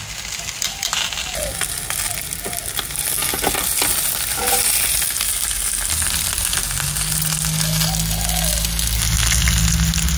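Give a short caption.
Sausages sizzling and crackling on a barbecue hot plate.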